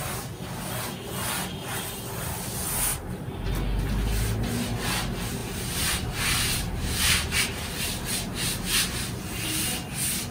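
A cloth duster rubbed back and forth across a chalkboard, wiping off chalk writing in quick repeated strokes that come faster from about five and a half seconds in. A low rumble runs underneath from about three and a half seconds in.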